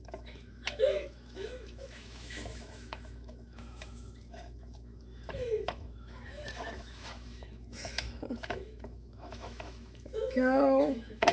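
Thick carrot cake batter being scraped out of a mixing bowl and dropped into a Bundt pan: soft scraping with a few light clicks and knocks. A voice breaks in briefly about ten and a half seconds in.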